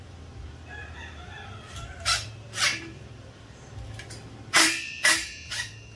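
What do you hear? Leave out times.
Cordless drill run in several short bursts into aluminium square tubing.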